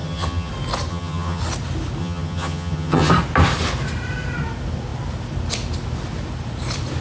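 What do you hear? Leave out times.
Fabric scissors snipping, trimming the seam allowance and cutting the corners diagonally on a sewn fabric pocket. The snips are scattered and spaced apart.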